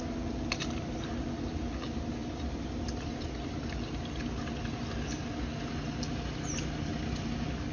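Steady low hum with scattered small clicks and rustles of hand movements, as a plastic water bottle is handled and drunk from.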